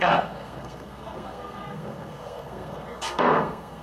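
A short spoken word at the start, then low room tone, and a single sharp knock about three and a half seconds in: a small porcelain wine cup set down on the dinner table after a toast.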